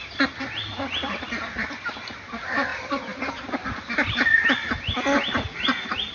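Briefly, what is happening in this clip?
A flock of domestic ducks quacking and calling over one another, in many short overlapping calls.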